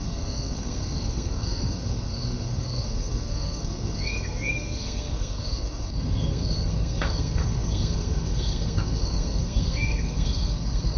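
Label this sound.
insects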